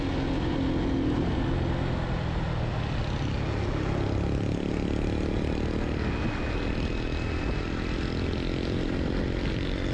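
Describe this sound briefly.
Motorbike engine running while riding, with wind rushing over the microphone; the engine note rises and falls a few times as the speed changes.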